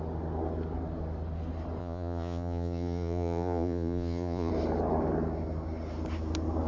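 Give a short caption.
A motor or engine running steadily with a low drone.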